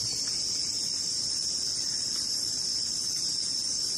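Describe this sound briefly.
Steady insect chorus of crickets, a continuous high-pitched shrill that holds level with no pauses.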